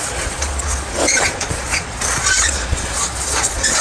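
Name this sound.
footsteps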